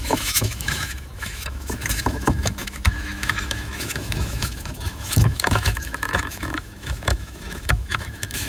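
Plastic wiring-harness plugs being handled and pushed into a Fiat 500 airbag control unit: a few sharp clicks and knocks, with soft rustling and scraping between them.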